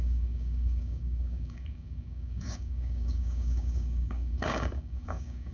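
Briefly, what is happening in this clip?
Metal costume chain and collar being handled: soft clinks of the links, with three sharp metallic clicks.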